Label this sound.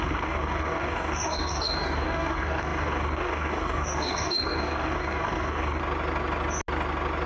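engine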